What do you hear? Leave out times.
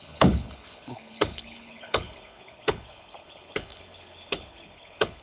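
Hand adze blows chipping wood from a log being shaped into a dugout canoe.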